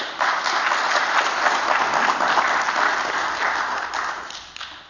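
Audience applauding: the clapping swells up right away, holds steady, then dies away over the last second or so.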